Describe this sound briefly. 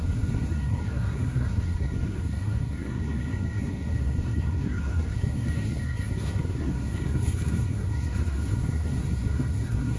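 Two freight trains passing at once: the tank cars of an oil train rolling through a level crossing and a double-stack container train on the bridge above, a steady low rumble of wheels on rail. A thin steady wheel squeal runs under it.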